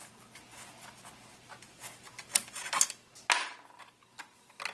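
Small wrench working a Chicago-style screw out of the plastic receiver shroud of a Hi-Point 995 carbine, loosening the shroud for removal. Faint rubbing and scraping at first, then a series of light metallic clicks and knocks. The loudest is a short ringing clink about three and a half seconds in.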